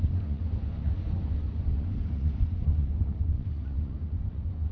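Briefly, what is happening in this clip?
Steady low drone of a boat's engine heard from aboard, with wind buffeting the microphone.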